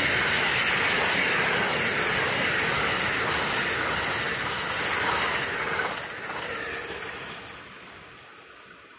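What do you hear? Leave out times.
Amtrak passenger train passing through the station at speed.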